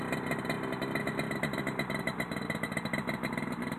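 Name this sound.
helicopter engine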